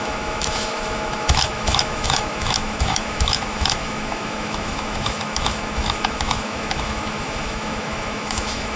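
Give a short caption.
Scattered sharp clicks from computer controls, in short runs of a few clicks at a time, over a faint steady electrical hum.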